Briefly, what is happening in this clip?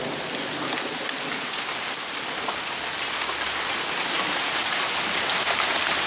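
Steady rain falling.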